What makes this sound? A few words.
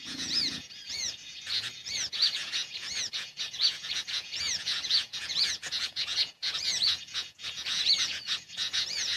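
bird call recording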